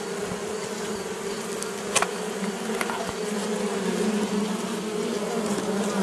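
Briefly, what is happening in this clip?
Honeybee colony buzzing, a steady hum heard from inside the top bar hive, with a few light clicks.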